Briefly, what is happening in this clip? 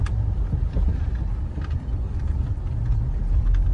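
A car driving along a paved road, heard from inside the cabin: a steady low rumble, with a few faint clicks.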